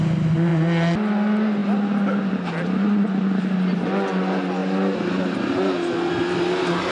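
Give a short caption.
Peugeot 106 N2 rally car's four-cylinder petrol engine worked hard on a special stage. The revs climb repeatedly and fall sharply at each gear change or lift, several times.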